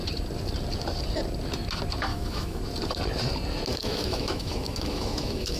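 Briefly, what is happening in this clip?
Irregular sharp cracks and ticks of evergreen twigs and bark being brushed and climbed through in a tree, over a faint steady high hiss.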